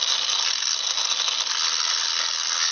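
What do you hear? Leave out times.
MtiolHig 20V brushless cordless 4½-inch angle grinder grinding rust off steel.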